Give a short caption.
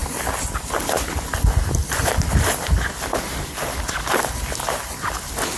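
Footsteps through dense bracken ferns and grass, irregular steps with the rustle and snap of stems underfoot.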